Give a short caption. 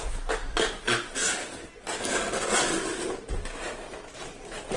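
Cardboard inner case of trading-card hobby boxes being cut open and unpacked: irregular scraping, rustling and tearing of cardboard, broken by sharp clicks and knocks.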